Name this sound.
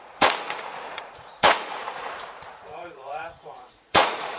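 pistol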